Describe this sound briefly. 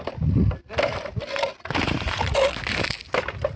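Clay roof tiles clattering and knocking against each other and the wooden battens as they are pried up and shifted with a metal hook, in a string of sharp, irregular knocks.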